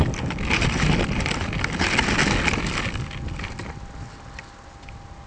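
Wind buffeting the RC plane's onboard camera microphone, with gritty scraping and small clicks as the model slides over the pebbly sand after a crash. Loudest at the start, it dies down over the last couple of seconds.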